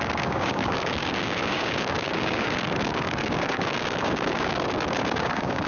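Loud wind buffeting a phone microphone held out of the window of a Chevy Suburban driving at speed, mixed with the roar of its tyres on a wet road.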